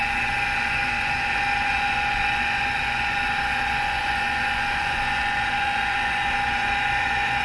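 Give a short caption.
Miniscribe 2012 MFM hard drive in an IBM 5150 spinning up.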